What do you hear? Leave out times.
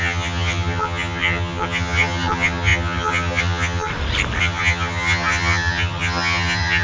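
Ducks quacking with small birds chirping, many short calls throughout, over a low steady rumble.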